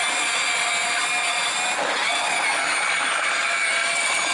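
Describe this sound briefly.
Huina 1593 RC excavator's breaker hammer rattling hard with a steady electric whine.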